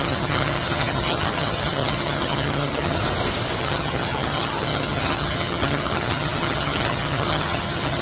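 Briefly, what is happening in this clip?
Torrential monsoon rain pouring steadily onto flooded, waterlogged ground, a dense even hiss.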